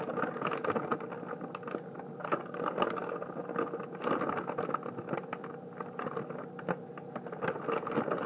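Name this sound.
food handling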